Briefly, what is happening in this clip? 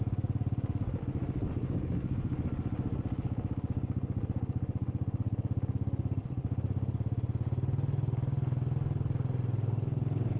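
Motorcycle engine running steadily during a ride.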